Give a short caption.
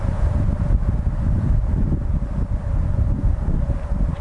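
Wind buffeting the microphone: a loud, uneven low rumble throughout, with a faint steady hum underneath.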